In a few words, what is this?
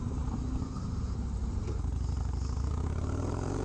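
motorcycle engine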